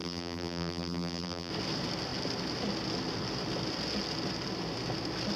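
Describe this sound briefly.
Heavy rain hitting a moving car's windshield and body, mixed with steady engine and wet-road tyre noise, heard from inside the cabin. The noise is constant hiss throughout.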